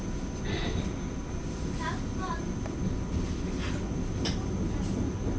Kreuzberg, Berlin, Deutschland - tube
ride with Berlin tube, 2 stations, from "Kochstraße" southward. "h2 handyrecorder".
Berlin, Germany